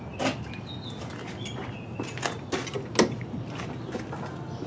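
Birds chirping faintly in short high notes, with several sharp clicks in between and a brief rustle near the end.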